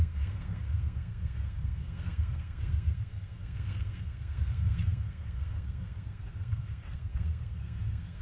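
Wind buffeting the microphone in an uneven low rumble, with the wash of surf breaking on rocks fainter beneath it.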